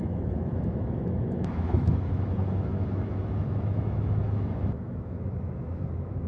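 Car driving at highway speed, heard from inside the cabin: a steady, loud low drone of engine and road noise. Its character changes abruptly about one and a half seconds in and again about four and a half seconds in.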